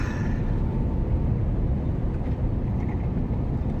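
Steady engine and road noise of a truck on the move, heard from inside the cab as a low, even rumble.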